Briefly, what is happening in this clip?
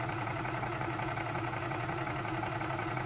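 Wolf 300 bar portable high-pressure air compressor running steadily with its cooling fan, a constant mechanical hum, as it pumps air into a PCP air rifle's reservoir toward a 290 bar fill.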